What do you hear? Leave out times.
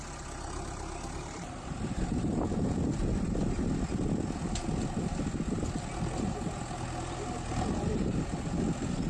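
Diesel engine idling steadily.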